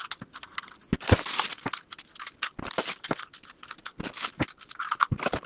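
Plastic pull tabs and packaging crinkling and tearing, mixed with many quick clicks and knocks of small plastic smoke alarm bodies being handled.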